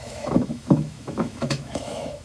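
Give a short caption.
A hot glue gun being worked against a popsicle-stick platform: a handful of irregular knocks and clicks of plastic against wood, spaced unevenly.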